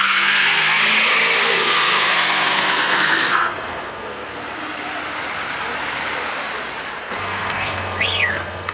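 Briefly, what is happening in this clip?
A car launching hard down the street.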